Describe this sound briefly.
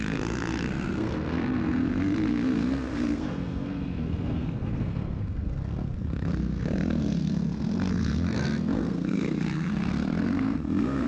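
Motocross dirt bike engine at race pace, heard close up from on board, its revs rising and falling through the corners and straights.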